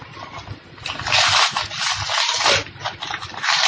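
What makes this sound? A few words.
snack wrapper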